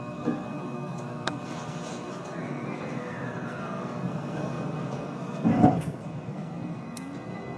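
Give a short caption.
JR West 223-0 series electric train with Hitachi IGBT-VVVF traction control, humming steadily while stopped.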